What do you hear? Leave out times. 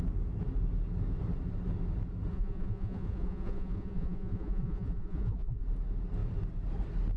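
Steady low rumble of a car driving at speed on a wet highway, heard from inside the cabin.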